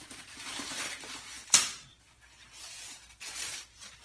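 Plastic bubble-wrap packaging rustling and crinkling as it is pulled open and off a folded play tent, with one sharp snap a little under halfway through, the loudest sound, and a second short burst of crinkling near the end.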